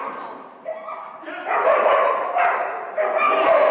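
A dog barking and yipping repeatedly as it runs, echoing in a large indoor arena, with a person's voice mixed in. The calls are loudest in the second half.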